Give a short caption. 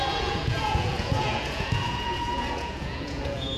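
A volleyball being bounced and struck on a hardwood gym floor.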